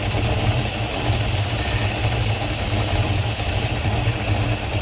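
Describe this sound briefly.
Ford V8 engine idling steadily, heard up close from the open engine bay.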